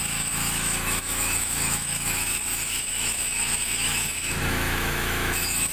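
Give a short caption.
Electric arc welding on a steel pipe: the arc's steady crackle and hiss, with a low steady hum underneath.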